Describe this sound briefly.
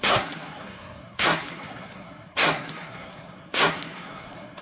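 Wolf A1 upper, a Taiwanese T65-pattern 5.56 mm rifle, fired in steady semi-automatic.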